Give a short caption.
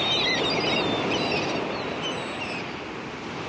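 Waves washing in and drawing back, swelling and fading several times.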